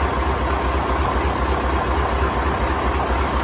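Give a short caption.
Scania LBS141's 14-litre V8 diesel engine idling steadily, an even, low pulsing beat that does not change.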